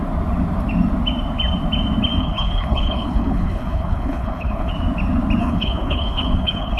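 Eurasian oystercatcher calling: two runs of quick, faint, high piping notes, about four a second, each run edging up in pitch, with a short pause between them.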